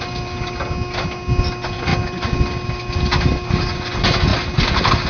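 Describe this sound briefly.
RAM-JET hydraulic trash compactor running with a steady hum as its ram presses a television.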